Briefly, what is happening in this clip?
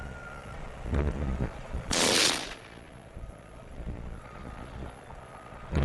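.270 rifle firing a single 150-grain soft-point round.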